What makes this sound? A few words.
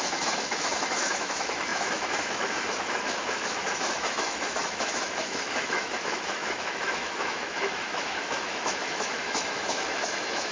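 freight train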